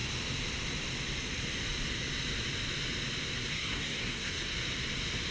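Hot air balloon's propane burner firing in one long, steady, loud blast of rushing flame noise, heating the air in the envelope.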